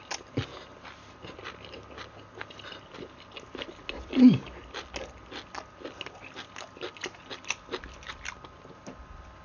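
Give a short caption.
Close-miked wet eating sounds of a man chewing and smacking his lips on beef bone marrow and pounded yam in ogbono soup: many short, sharp mouth clicks throughout.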